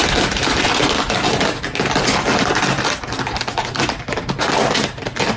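Plastic blind-bag pouch crinkling and crackling as it is pulled open and handled, a dense run of irregular crackles.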